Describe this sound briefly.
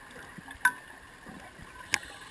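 A scuba diver breathing through an open-circuit regulator underwater.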